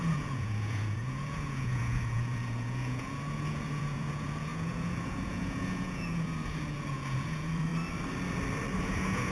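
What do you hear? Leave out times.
Kawasaki Ultra 300LX jet ski's supercharged four-cylinder engine running under way, its pitch rising and falling as the throttle changes.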